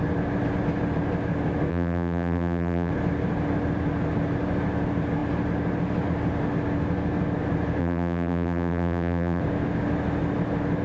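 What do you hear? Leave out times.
Volvo B7TL double-decker bus's straight-six diesel running, heard inside the upper deck, with a loud, steady whine from the engine cooling fan over the low engine drone.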